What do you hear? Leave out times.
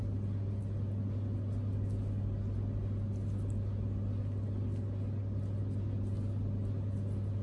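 Steady low mechanical hum of commercial kitchen equipment, with a few light clicks and taps.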